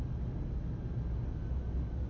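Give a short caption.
Scania P280 truck's five-cylinder diesel engine running and tyre noise, heard from inside the cab while driving: a steady low rumble.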